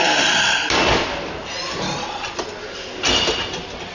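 Leg extension machine worked through reps: metal clanks from the weight stack, two sharp ones about two and a half seconds apart, after a loud, noisy first second.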